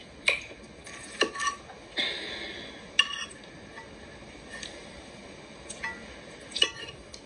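Dishes and cutlery clinking and clattering: a few sharp clinks spaced a second or more apart over a low background hiss.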